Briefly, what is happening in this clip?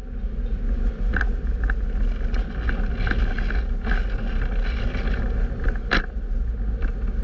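Wind buffeting the microphone and road rumble from a fixed-gear bicycle ride, with frequent sharp clicks and rattles.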